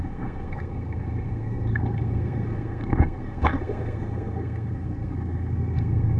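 Underwater recording: a steady low drone of the boat's engines carried through the water, under a wash of rushing, bubbling water, with two sharp clicks a little past the middle.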